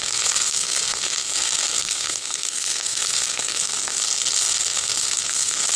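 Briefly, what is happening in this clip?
Pork steak sizzling hard in a hot pan over an open fire, with the fat flaring into flames and scattered crackles.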